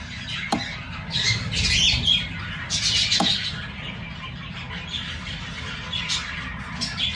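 Cockatiel squawking harshly, loudest between about one and three seconds in, with a few weaker calls later. Two sharp clicks cut in, about half a second in and about three seconds in.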